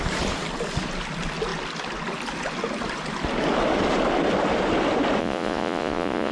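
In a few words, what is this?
creek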